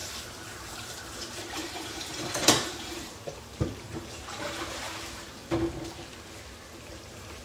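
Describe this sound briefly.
Steady sizzle of thick aubergine slices frying in plenty of hot oil, with a few sharp clicks and knocks.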